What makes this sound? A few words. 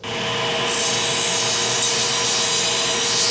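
power saw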